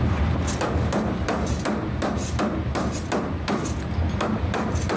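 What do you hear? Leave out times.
Mechanical power hammer forging a red-hot steel billet in a ring die.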